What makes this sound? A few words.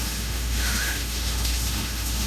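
pouring water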